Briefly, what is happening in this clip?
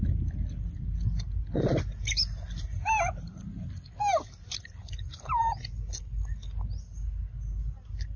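Macaque giving short, arched squeaking calls.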